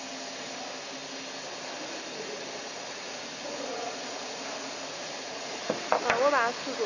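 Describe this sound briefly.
Steady whirring hiss of a laser cutting machine's fans and air supply running.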